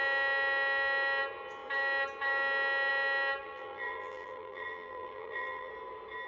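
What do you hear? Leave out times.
O gauge model diesel locomotive's onboard sound system sounding its horn in four blasts, short, long, short, long.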